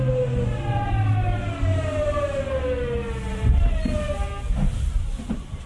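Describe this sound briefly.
Tokyu 9000 series electric train's Hitachi early-type GTO-VVVF inverter whining in several tones that glide steadily down in pitch as the train slows.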